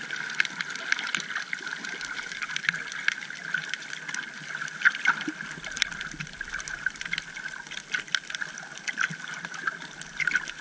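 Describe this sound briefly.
Underwater sea ambience: a dense crackle of sharp clicks over a steady hum.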